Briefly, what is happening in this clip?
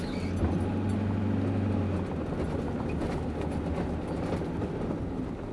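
A vehicle driving slowly along a rough dirt track, heard from inside the cab: a low engine drone that shifts in pitch now and then, under road rumble with scattered clicks and rattles.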